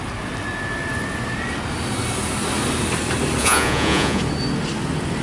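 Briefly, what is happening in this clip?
Mountain-road traffic: a heavy tanker truck's diesel engine running at low revs while motorcycles pass.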